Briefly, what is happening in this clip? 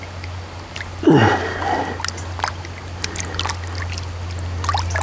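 Hands sloshing and splashing in shallow creek water while rinsing a freshly caught longear sunfish.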